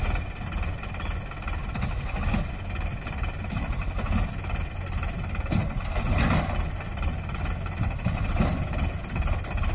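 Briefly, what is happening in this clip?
Sonalika DI 47 RX tractor's three-cylinder diesel engine running steadily while the tipping trolley is raised to dump its load.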